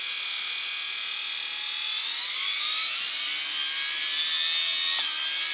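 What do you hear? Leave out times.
Small vacuum-cleaner universal motor running with a steady high-pitched whine.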